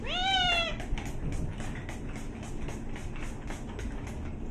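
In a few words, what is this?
cat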